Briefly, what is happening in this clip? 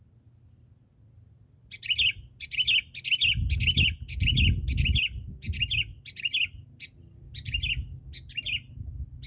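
Sooty-headed bulbul (kutilang) calling.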